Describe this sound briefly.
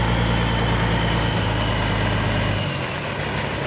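Caterpillar C15 Acert 15.2 L inline-six turbo diesel of a Peterbilt 388 semi idling steadily, with a thin high whine above the engine note.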